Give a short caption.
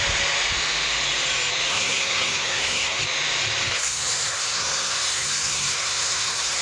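A few knocks of the steel bar being handled at the vise.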